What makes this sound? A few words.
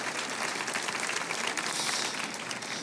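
applause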